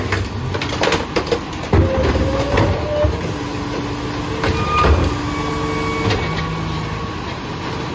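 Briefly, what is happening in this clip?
Rear-loading garbage truck running at idle while its hydraulic cart tipper lifts and dumps plastic wheeled trash carts into the hopper, with repeated sharp bangs and rattles of the carts against the loader.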